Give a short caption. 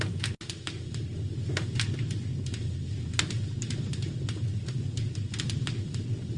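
Fireplace fire crackling: irregular sharp pops and snaps over a steady low rumble.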